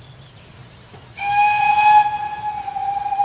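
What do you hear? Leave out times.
Steam locomotive whistle of the Pt47-65, the loudest sound.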